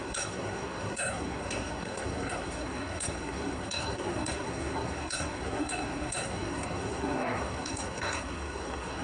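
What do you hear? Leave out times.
Metal fork clinking against a glass mixing bowl, some fifteen sharp ringing clinks at uneven spacing, with a couple of softer scrapes, as pineapple cubes are tossed in a spice coating.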